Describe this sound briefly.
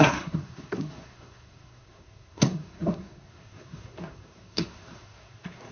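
A few scattered knocks and clicks.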